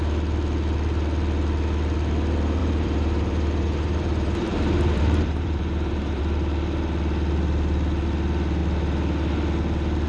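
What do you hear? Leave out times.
Single-engine Cessna's piston engine and propeller running steadily in flight, heard from inside the cabin.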